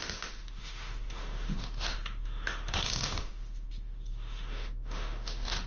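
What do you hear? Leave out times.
Plastic tile-levelling clips and wedges being handled and pushed into place between wall tiles: a run of irregular clicks, scrapes and rubbing strokes, over a steady low hum.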